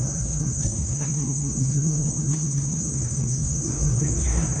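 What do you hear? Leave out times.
Steady high-pitched chorus of insects, an unbroken shrill drone, over a low outdoor rumble.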